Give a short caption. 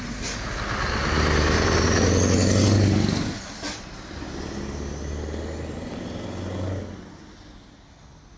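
Scania R560's V8 diesel engine pulling as the truck approaches, growing louder to its loudest point as it passes.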